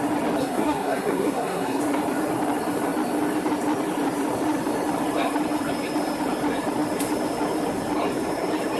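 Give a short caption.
Airliner cabin noise in flight: the steady drone of the jet engines and rushing air, with a constant hum running through it.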